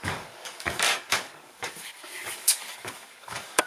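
Handling noise: a series of short knocks, bumps and clicks as the camera is carried and set down on a desk, with a quick run of clicks near the end.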